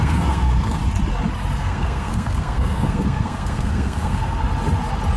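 Kubota combine harvester running steadily, a low engine rumble with an even mechanical noise over it.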